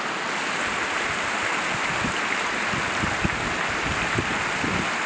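Steady rush of a rocky mountain stream cascading over boulders.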